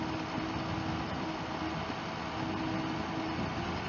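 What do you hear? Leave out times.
The 2004 Ford F550's 6.0-litre V8 turbo diesel engine running steadily.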